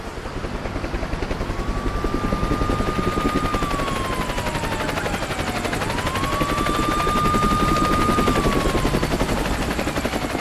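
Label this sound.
helicopter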